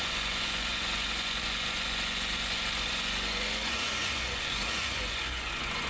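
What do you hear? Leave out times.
Honda NC700S's 670 cc parallel-twin engine idling steadily.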